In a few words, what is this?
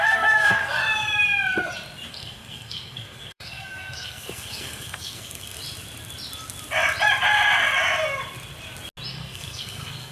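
rooster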